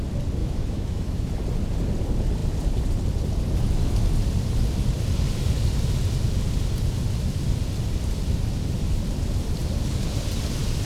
groß neuendorf, oder: river bank - the city, the country & me: reed
stormy afternoon, reed rustling in the wind, some ducks and a barking dog in the distance
the city, the country & me: january 3, 2015
Letschin, Germany, 3 January 2015